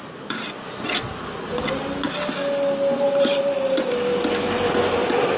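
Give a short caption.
Metal spoon and fork clinking and scraping on a plate during eating, in scattered short clicks.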